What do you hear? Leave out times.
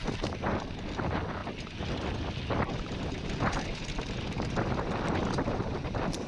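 Wind buffeting the camera microphone on a fast mountain-bike descent, over a steady rumble of tyres on a dirt singletrack, with frequent short rattles and knocks as the bike runs over bumps.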